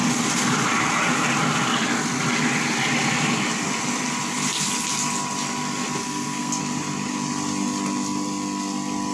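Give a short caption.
Electric soybean milk grinding machine running steadily, grinding soaked soybeans with water into soy milk slurry.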